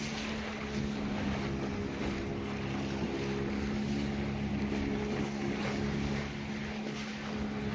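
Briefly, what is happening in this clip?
Motorboat engine running at a steady speed, with wind on the microphone and the rush of sea water.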